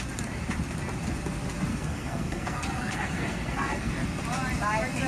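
Steady low rumble of airliner cabin noise, with a couple of sharp clicks about half a second in and people talking from about halfway through.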